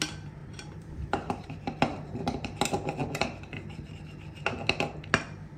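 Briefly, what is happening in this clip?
Kitchen tongs scraping and tapping inside a glass mixing bowl of chicken marinade: a run of irregular clicks and scrapes.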